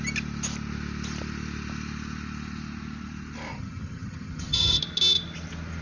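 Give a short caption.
Highway traffic passing.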